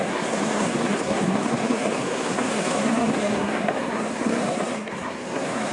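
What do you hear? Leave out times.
Load of rocks and soil sliding out of a raised dump truck bed and pouring onto a pile: a steady rushing noise with no pauses.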